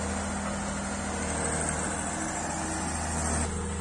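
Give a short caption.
Single-drum Ingersoll Rand soil compactor's diesel engine running steadily at close range, with a deep steady hum.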